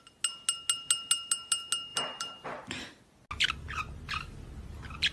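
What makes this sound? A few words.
wine glass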